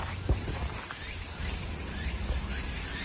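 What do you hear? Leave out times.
Steady, high-pitched chorus of insects shrilling without a break, with a few soft knocks scattered through it.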